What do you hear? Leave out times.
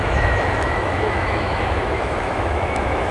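Airbus A340-500's four Rolls-Royce Trent 500 turbofans at takeoff power during the takeoff roll: a steady deep jet rumble with a faint whine above it.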